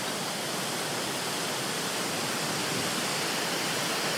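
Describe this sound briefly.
Steady rush of river water pouring over a weir.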